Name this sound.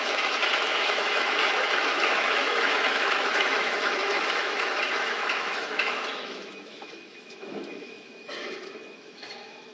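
applause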